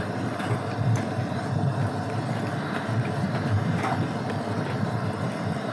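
A spoon stirring thick batter in a metal mixing bowl, with a few faint clinks, over a steady rushing background noise with irregular low buffeting.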